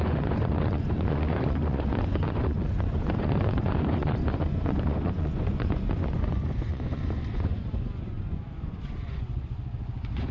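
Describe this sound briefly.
Quad (ATV) engine revving hard through mud.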